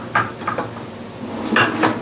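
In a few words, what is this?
shaving gear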